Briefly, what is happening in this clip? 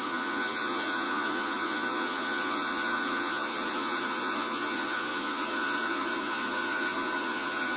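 Spray tan machine's turbine running steadily, blowing tanning solution through a handheld spray gun: a constant whirring hiss with a few held whining tones.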